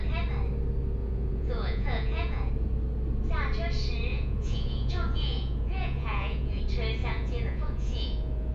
Yuanlin City, Changhua County - In a railway carriage
In a railway carriage, from Yuanlin Station to Yongjing Station
12 May 2016, 14:13